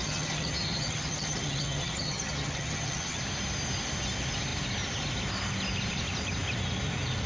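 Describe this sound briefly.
Gusty wind rumbling on the microphone over open-air noise, with a faint steady high whine from a radio-controlled model helicopter flying high overhead.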